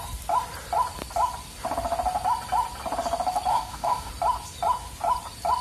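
White-breasted waterhen (ruak-ruak) calling: a steady run of short, repeated croaking notes, about two a second, with a lower drawn-out note under them in the middle.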